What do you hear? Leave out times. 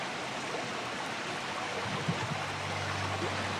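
Steady rush of running water.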